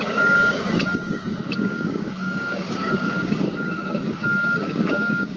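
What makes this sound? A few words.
reversing alarm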